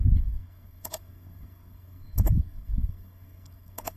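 Computer mouse button clicking three times, each click a quick press-and-release double tick, spaced about a second and a half apart. Dull low thumps sound near the start and in the middle.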